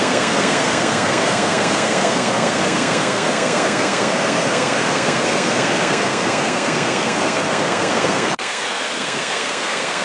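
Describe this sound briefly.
Flood-swollen brook, overflowing from thaw and heavy rain, rushing through whitewater rapids over rocks: a loud, steady rush of water.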